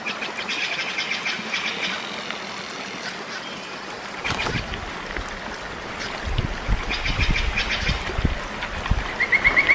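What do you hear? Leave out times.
Repeated rasping, finely pulsed animal calls in several short bouts.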